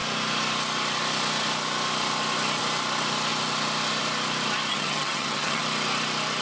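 Powermat 3000-watt portable generator's 212 cc engine running steadily, on its first run after being started.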